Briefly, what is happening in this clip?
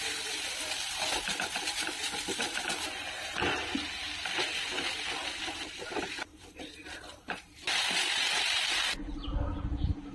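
Diced vegetables sizzling in oil in a nonstick pan while a spatula stirs them, with scattered clicks of the spatula against the pan.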